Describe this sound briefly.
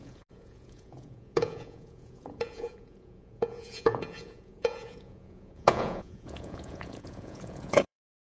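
Kitchen cooking sounds: a metal spoon clinking and scraping against a small glass bowl and a frying pan in many separate clinks, with a couple of short stretches of sizzling.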